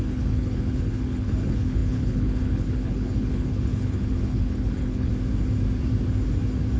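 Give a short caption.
Boeing 737-800 cabin noise on descent: the steady sound of its CFM56 jet engines and the airflow.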